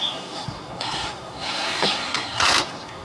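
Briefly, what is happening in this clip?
Cordless drill running in short bursts, backing the screws out of a wooden trellis arch.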